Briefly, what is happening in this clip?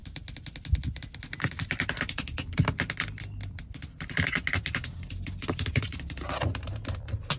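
Long fingernails tapping rapidly on a car's plastic interior door trim: a dense, irregular patter of light clicks.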